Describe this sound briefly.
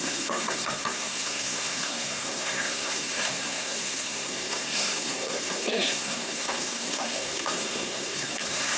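Butter sizzling in a steel wok as chopped garlic and ginger fry in it, with a few clinks and scrapes of a spatula against the pan.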